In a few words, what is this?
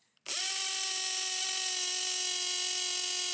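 cordless drill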